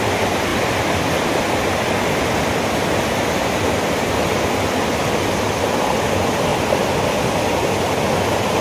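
Steady rush of a rocky rainforest river in spate, its rain-swollen water surging down from the mountains and churning over boulders.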